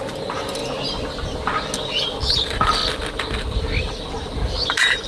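Small birds chirping on and off, with light taps of a steel tumbler pressed through rolled dough onto a stone board; the sharpest tap comes about four and a half seconds in.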